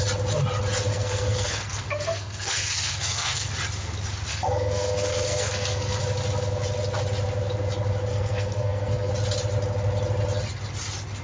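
Toothbrush scrubbing teeth in quick, rough strokes over a low steady hum. A steady tone sounds from about four and a half seconds in until near the end.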